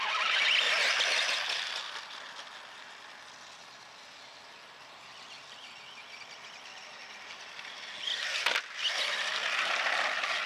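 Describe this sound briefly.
Atomik MM 450 RC dirt bike's electric motor and drivetrain running as it is driven over grass, rising and falling in three spells of acceleration.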